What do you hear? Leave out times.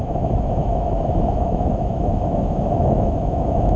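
Wind rushing over the microphone of a camera carried in paraglider flight.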